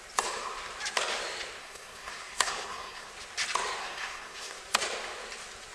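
Tennis ball struck by rackets in a rally, starting with the serve: about six sharp hits a little over a second apart, each trailing a short echo in a large indoor arena.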